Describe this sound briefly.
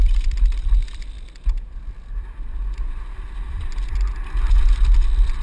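Mountain bike descending a rough gravel and dirt trail at speed, heard from a bike-mounted camera: wind rumbling on the microphone, tyres crunching over gravel and the bike rattling, with sharp knocks over bumps several times.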